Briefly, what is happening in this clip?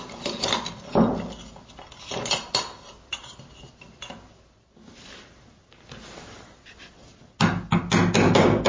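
A mallet striking a four-prong leather stitching chisel, punching stitch holes through layered leather: rapid metallic clinks in two busy runs.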